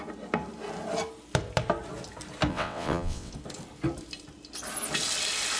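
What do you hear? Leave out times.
Fish fillets sizzling in butter in a frying pan, with a few spatula scrapes and clicks as they are turned and lifted out.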